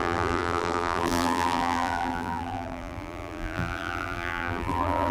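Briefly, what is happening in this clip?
Ford GT40 race car driven hard at speed.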